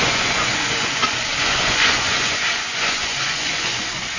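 Liquid sizzling and bubbling in a hot metal kadhai just after being poured onto frying onions, fading a little as it settles. A perforated metal ladle stirs it, with a couple of light clicks against the pan.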